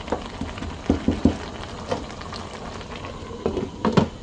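Stew bubbling in a large pot while a cooking spoon scrapes and knocks against the pot as it is stirred. A glass lid clanks down onto the pot near the end, the loudest knock.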